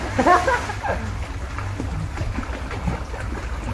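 Water splashing in a swimming pool as swimmers play, with a short call from a voice about half a second in. A steady low hum runs underneath.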